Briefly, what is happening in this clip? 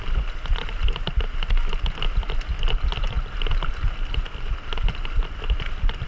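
Wind buffeting the microphone over a steady low rumble and constant rattling, from a mountain bike being ridden over a rough trail.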